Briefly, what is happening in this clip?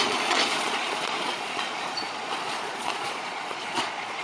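Railway passenger coaches rolling past close by, their wheels clicking over rail joints in quick irregular ticks.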